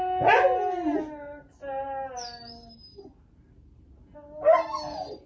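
A dog barks sharply once, then whines in long drawn-out calls that slide down in pitch, in three separate bouts.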